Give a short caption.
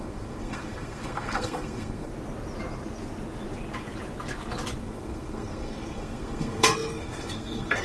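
A metal ladle clinking against a wok and steel serving bowls as food is dished out.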